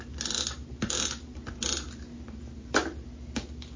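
Handheld tape runner drawn across the back of a small piece of cardstock in three short strokes, its gear mechanism ratcheting as it lays down adhesive. Two light clicks follow near the end.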